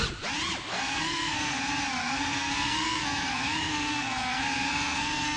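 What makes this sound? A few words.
drone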